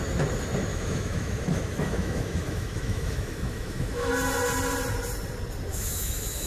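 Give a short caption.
Two passenger trains running side by side on parallel tracks: a steady rumble of coach wheels on the rails with clickety-clack.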